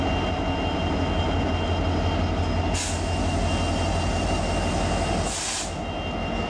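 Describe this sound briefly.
Norfolk Southern diesel locomotives, an EMD SD70M-2 leading and a GE Dash 9-40CW behind, passing close by at the head of a freight train. Their engines run with a steady deep rumble, under a steady high-pitched tone.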